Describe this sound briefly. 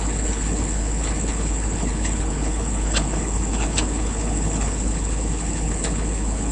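Diesel engine of a Komatsu long-arm excavator running steadily, with a few short clicks over it.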